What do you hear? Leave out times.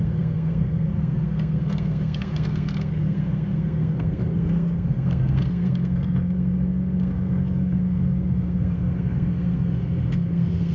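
Steady low drone of a car's engine and tyres heard from inside the cabin while driving in rain, with a few faint brief ticks here and there.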